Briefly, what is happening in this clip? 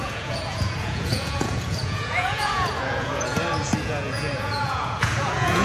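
Basketball game in a large echoing gym: a ball being dribbled and bouncing on the hardwood court, with indistinct shouts and chatter from players and spectators.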